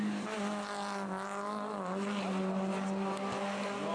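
Rally car engine running hard at high revs, a sustained pitched drone that drops slightly in pitch about two seconds in.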